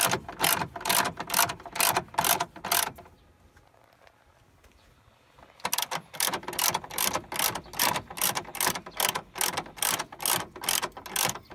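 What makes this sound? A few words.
ratchet wrench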